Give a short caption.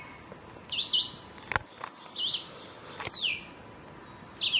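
Ruffed grouse calling.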